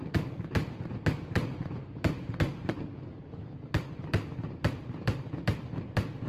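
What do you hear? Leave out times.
Daytime fireworks display.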